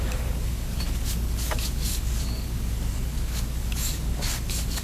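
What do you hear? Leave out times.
Cloth cleaning patch rubbed over a metal AR-15 part in many quick scuffing strokes, wiping off black carbon fouling. A steady low hum runs underneath.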